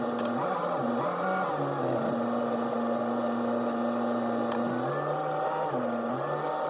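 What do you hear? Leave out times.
Backhoe loader's diesel engine running under hydraulic load, its pitch rising and falling in steps as the loader arms and forks are worked.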